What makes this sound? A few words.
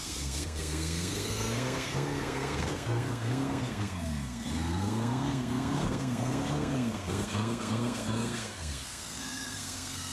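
buggy engine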